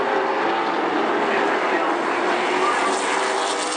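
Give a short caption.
A pack of late model stock cars racing, their V8 engines held at high revs, the pitch sweeping down as the cars go past.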